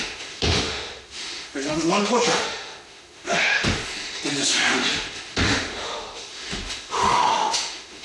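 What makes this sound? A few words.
burpees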